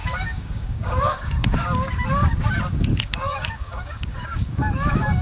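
A flock of geese honking in flight, many short calls overlapping and repeating. Under them runs a low rumble of wind on the microphone.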